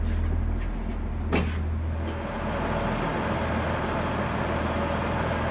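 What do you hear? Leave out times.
Class 142 Pacer diesel railbus on the move: a steady low engine drone under wheel and rolling noise.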